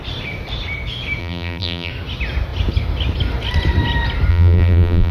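Small birds chirping repeatedly, many short high chirps and quick sliding calls, with a few longer whistled notes about two-thirds of the way in. A low rumble underneath grows louder near the end.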